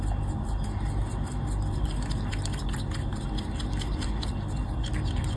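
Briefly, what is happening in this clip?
Wooden stir stick scraping and ticking against the inside of a silicone cup while red pigment paste is mixed into resin, over a low steady background hum.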